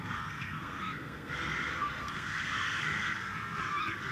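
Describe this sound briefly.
A large flock of corvids in flight, many birds calling at once in a dense, continuous chorus of overlapping short calls.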